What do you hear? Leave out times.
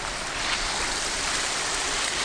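A shallow creek running and splashing down a small cascade over layered shale ledges.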